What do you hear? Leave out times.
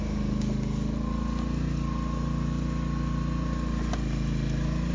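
Polaris Sportsman 850 ATV's parallel-twin engine running while the ATV rides over the forest floor, its pitch rising and falling a little with the throttle.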